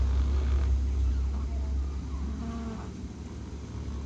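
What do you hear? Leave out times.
Porsche Cayman GT4's flat-six engine running with a deep, steady rumble.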